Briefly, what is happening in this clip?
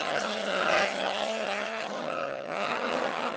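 Two drift cars, a dark green BMW E36 sedan and a blue car, sliding in tandem. Their engines rev hard, the pitch climbing and falling again and again as the drivers work the throttle, over a steady tyre squeal from the slides.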